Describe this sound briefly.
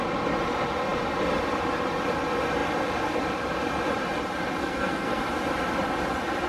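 JR Freight EH500 electric locomotive and its container wagons rumbling across a steel girder railway bridge, growing steadily louder as the train comes closer, with a steady drone of many pitches over the rumble.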